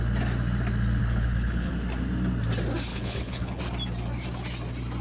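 Radio-controlled toy excavator working: its electric motors hum steadily, and from about halfway through a rattle of clicks and scraping comes in as the bucket digs into the sand.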